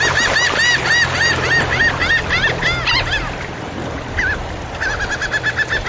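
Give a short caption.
Gulls calling over the steady wash of gentle surf on a sandy shore.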